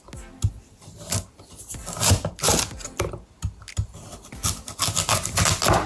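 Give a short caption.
Steel cleaver chopping through a raw taro root and knocking on a wooden cutting board: sharp single chops at uneven intervals.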